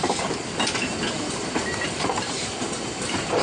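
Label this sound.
train wagons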